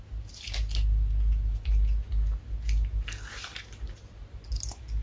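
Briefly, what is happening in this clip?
Slime being squeezed out of a plastic piping bag into a bowl: irregular bursts of squishing and crackling as the bag is pressed, in three or four clusters.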